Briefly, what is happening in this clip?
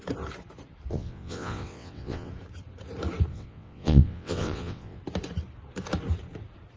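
Plastic spatula scraping and knocking against the side of a mixing bowl while folding flour into an egg yolk batter.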